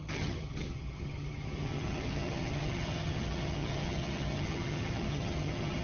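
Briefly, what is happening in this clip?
Toku TS 55 pneumatic rock drill running continuously as it bores into rock.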